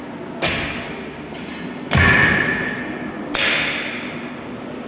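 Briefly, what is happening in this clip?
Spades being driven into a bed of soil.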